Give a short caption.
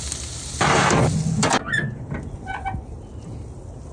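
Raw skirt-steak pinwheels sizzling as they are set on a grill grate over hot coals.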